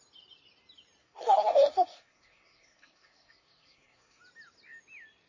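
A baby giggles once, briefly, about a second in. After it, faint birdsong of chirps and short rising whistles.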